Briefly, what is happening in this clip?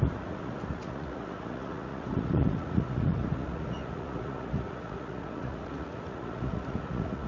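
Wind gusting against the microphone on the open deck of a moving river cruise ship, over the ship's steady low engine hum.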